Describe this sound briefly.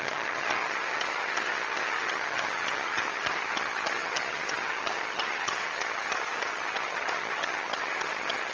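Audience applauding.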